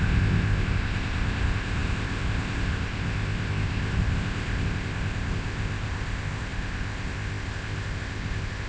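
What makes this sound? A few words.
ocean waves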